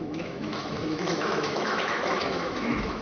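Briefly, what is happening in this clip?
Audience applauding, many hand claps together, with a murmur of voices underneath.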